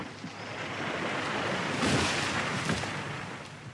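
A large felled tree coming down: a rising rush of branches and foliage that swells to a crackling crash about one and a half seconds in, then dies away.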